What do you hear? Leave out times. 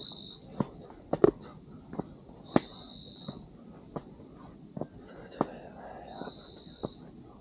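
Night insects trilling steadily on one high pitch.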